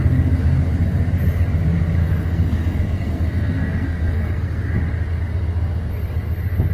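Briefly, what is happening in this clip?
Amtrak passenger coaches rushing past on the rails, a steady rumble of wheels on track that slowly fades as the last car pulls away.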